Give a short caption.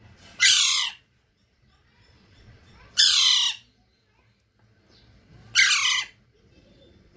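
Alexandrine parakeet chick squawking.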